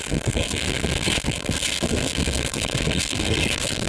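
FPV quadcopter's brushless motors spinning their propellers on a bench at a held throttle setting, a steady whir of motors and propeller air.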